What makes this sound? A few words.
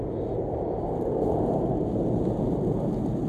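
airplane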